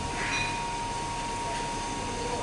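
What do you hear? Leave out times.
CNC lathe running in a machine shop.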